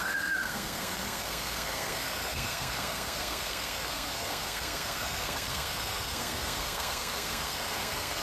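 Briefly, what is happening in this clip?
Steady rush of falling water.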